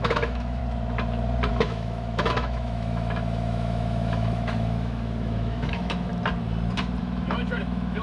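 Bobcat E35 mini excavator's diesel engine running steadily under hydraulic load, with a steady whine and the engine note shifting a couple of times. Scattered sharp clanks come from the steel bucket scraping and knocking on gravel and stones.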